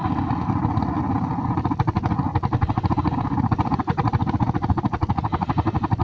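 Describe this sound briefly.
Portable butane-cartridge gas heater's ceramic burner spluttering in rapid, steady pulses.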